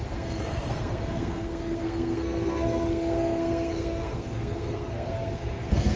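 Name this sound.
train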